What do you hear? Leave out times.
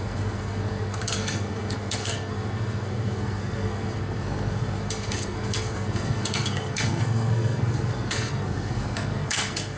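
Steady low hum of a rolled-ice-cream cold plate's refrigeration unit.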